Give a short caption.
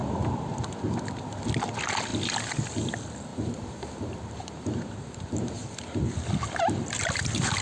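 Wet hands lathering a bar of soap in a basin of water: sloshing, squelching and dripping.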